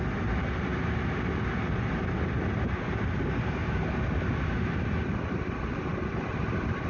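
Rooftop Carrier package air-conditioning unit running: steady fan and moving-air noise.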